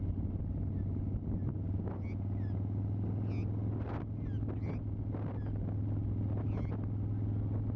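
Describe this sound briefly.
Harley-Davidson V-twin motorcycle engine running steadily at a constant cruising speed.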